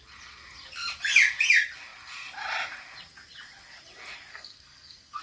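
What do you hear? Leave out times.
Indian ringneck and Alexandrine parrots squawking and chattering.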